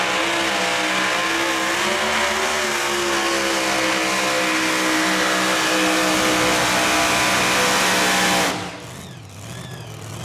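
Supercharged engine of a mini modified pulling tractor running at full revs as it drags the weight-transfer sled, then dropping off sharply about eight and a half seconds in as the pull ends.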